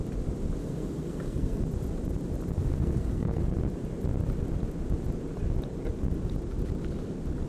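Wind buffeting the microphone, a low rumbling gust that swells about three seconds in, with a few faint clicks.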